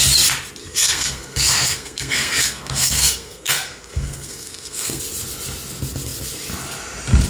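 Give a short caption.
A small flat handheld scraper rubbed back and forth over paper in repeated strokes, burnishing a freshly glued paper pocket flat onto a page.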